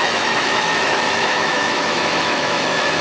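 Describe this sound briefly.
A car's engine and road noise heard from inside the cabin while driving.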